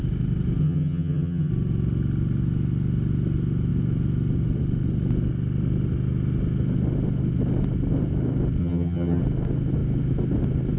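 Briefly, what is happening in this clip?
Ducati Panigale motorcycle engine running under way, heard from on board the bike with a constant rush of wind and road noise.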